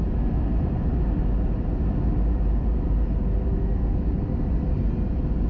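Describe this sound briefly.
Airliner cabin noise on approach: a steady low roar of jet engines and rushing airflow heard from inside the passenger cabin, with a faint whine on top.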